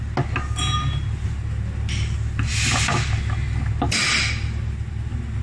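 Hands working a plastic part onto metal fittings in a truck's engine bay: rubbing and scraping with a few clicks, and one sharp, loud scrape about four seconds in. A steady low hum runs underneath.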